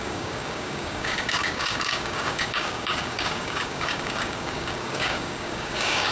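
Light, irregular metallic clicks and taps of small screws and parts being handled and fitted into a camera and filter-wheel housing, starting about a second in, with a short scrape near the end.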